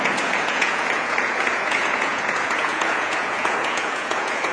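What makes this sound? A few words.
applause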